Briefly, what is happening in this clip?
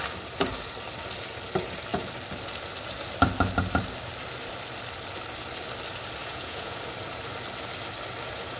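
Beetroot curry in coconut milk sizzling in a stainless-steel pot while a spoon stirs it.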